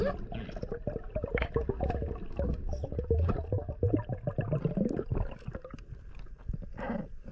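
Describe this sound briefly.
Water heard through an underwater camera: gurgling bubbles and rushing water with a low rumble, crossed by many scattered clicks and crackles.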